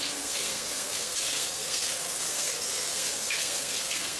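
Shower running: a steady hiss of water spraying.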